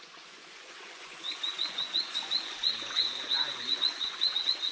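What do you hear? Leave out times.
A small animal's night call.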